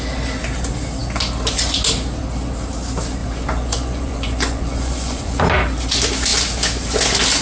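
Plastic packaging being cut and pulled off a whole raw chicken with a fillet knife: faint scattered crinkles and clicks, with one louder knock about five and a half seconds in.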